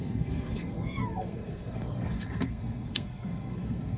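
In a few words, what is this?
kitten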